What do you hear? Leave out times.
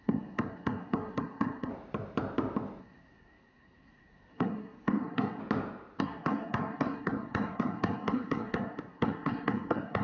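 Rapid light hammer taps on a chisel, cutting a mortise in hardwood for a bronze gudgeon.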